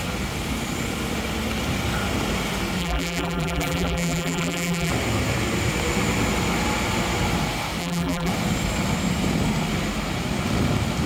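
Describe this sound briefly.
A city bus's engine running as the bus moves along close by.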